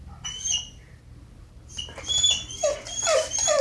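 Dog whining: one brief high whine about half a second in, then after a pause a run of high whines and falling, drawn-out whimpers over the last two seconds, the dog's annoyed protest at its TV show being paused.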